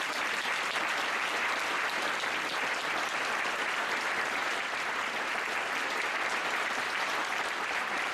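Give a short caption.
Concert audience applauding, dense and steady.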